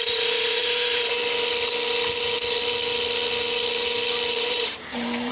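Small benchtop metal lathe running with its chuck spinning, giving a steady motor whine. About five seconds in the whine cuts off and a lower, steady hum takes its place.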